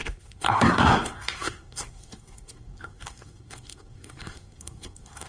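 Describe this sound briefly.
A small plastic slime tub and red slime being handled by hand: scattered sharp plastic clicks and crackles, and sticky squelches as the slime is squeezed out and pressed into a dish of glossy slime.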